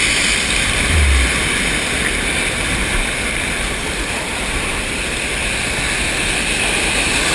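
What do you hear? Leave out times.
Breaking surf and foaming wash around a wader in the shallows, with wind rumbling on the microphone.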